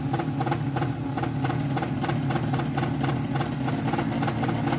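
Drag-race motorcycle engines idling at the start line, a steady, fast pulsing throb with no revving.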